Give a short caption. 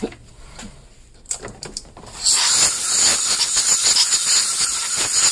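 Small lathe running with the pool cue's joint end spinning in its chuck.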